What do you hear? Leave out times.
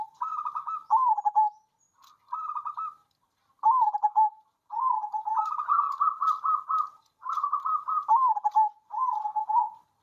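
Several zebra doves (perkutut) cooing in turn.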